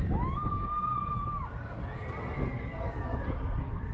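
Riders on a swinging fairground ride shouting and screaming, with one long high scream held from about a second in, over a steady low rumble.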